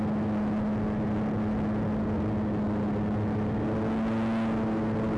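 Bickle Built Outlaw 600 race car's engine running loud and steady at one low, unchanging pitch while the car rolls slowly off the throttle.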